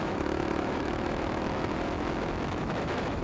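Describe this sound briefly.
Honda XR250 Tornado's single-cylinder four-stroke engine through its aftermarket exhaust, heard on board while riding.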